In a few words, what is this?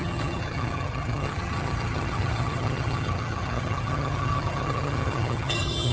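diesel engine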